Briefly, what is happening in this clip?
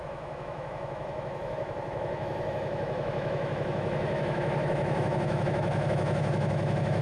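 Diesel locomotive hauling a loaded timber train.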